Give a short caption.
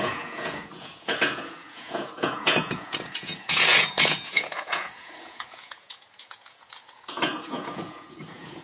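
A wrench working a pipe fitting at a cast iron radiator's connection.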